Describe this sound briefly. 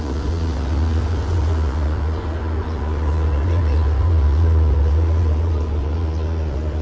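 Steady low rumble of city traffic, with a thin, steady whine riding over it.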